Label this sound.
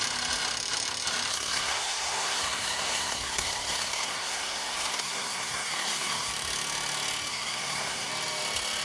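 power tool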